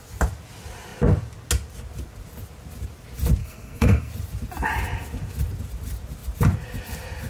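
Irregular clicks and knocks of a screwdriver and small screws being handled and set down during disassembly, three of them sharper and louder, with a short scrape about four and a half seconds in.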